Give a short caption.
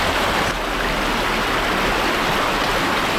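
Steady rush of water in a shallow rocky creek, with a Suzuki Vitara 4WD's engine running low underneath as it crawls through the crossing.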